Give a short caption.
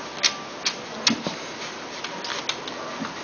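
Scattered sharp clicks and ticks as young English bulldog puppies crawl and nurse against their mother.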